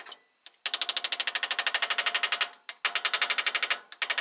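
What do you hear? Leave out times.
A small steel hammer taps on a brass ferrule, peening its edge down tight against the wooden handle to form a crown.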